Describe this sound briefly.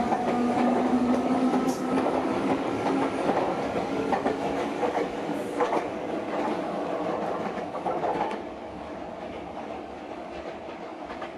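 Sotetsu 9000 series electric train pulling away from a station.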